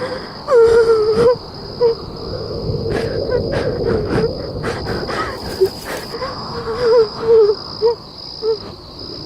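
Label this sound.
cricket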